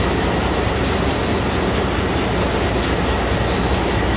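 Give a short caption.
Sulzer 6-62RTA two-stroke slow-speed marine diesel main engine running at full speed: a loud, steady engine-room noise with a constant high whine and no change in pace.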